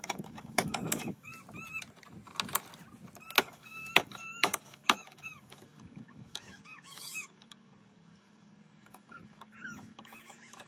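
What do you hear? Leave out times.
A Ford Ranger's plastic door trim being pried and handled.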